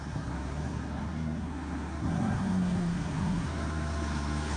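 Can-Am ATV engine running under load as it wades through deep muddy water, revving up about two seconds in with a rising pitch, then holding the higher note.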